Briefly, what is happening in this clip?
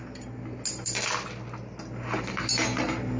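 Irregular clinks and rattles of glass and metal as a glass candle holder in a wire cage, hung with crystal drops, is handled and taken off its metal hanging chain. A steady low hum runs underneath.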